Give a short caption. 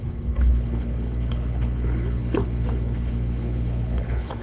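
Soft rustling and light taps of hands and clothing during sign language.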